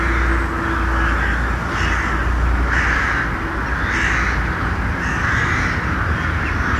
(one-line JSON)
{"date": "2009-01-17 23:16:00", "description": "jackdaws and crows over Dresden Germany", "latitude": "51.05", "longitude": "13.74", "altitude": "118", "timezone": "Europe/Berlin"}